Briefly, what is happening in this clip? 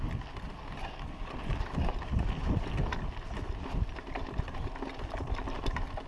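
Raleigh Ascent mountain bike rattling and clattering as it rides over a rough dirt road, with many short knocks over a steady low rumble.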